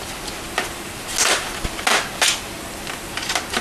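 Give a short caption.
Scattered clicks and knocks as a battery pack is fitted into the underside of an Acer Aspire One netbook.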